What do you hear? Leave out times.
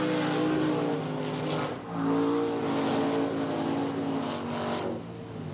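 Mud-racing pickup trucks' engines running hard at full throttle, a loud sustained high-revving note.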